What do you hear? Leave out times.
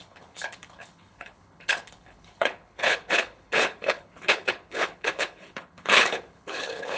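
A ball knocked about, bitten and pushed across a gritty concrete floor by a Doberman puppy.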